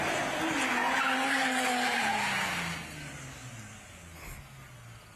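Stunt car engine revving high with tyres squealing in a spin, then the revs fall away steadily and the tyre noise dies out about three seconds in.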